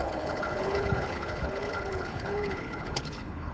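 Playground zip line trolley rolling along its steel cable: a steady whirring hum that fades as the rider travels away, with one sharp click near the end.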